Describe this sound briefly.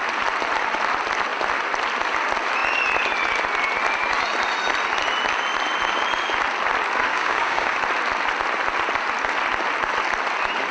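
Audience applauding steadily and without a break, with a few high whistles rising and falling over the clapping.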